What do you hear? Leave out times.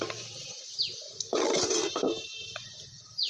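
Fried potato chunks being scraped out of a clay bowl with a wooden spatula and dropped into an aluminium pot, heard as two clusters of knocks and clinks.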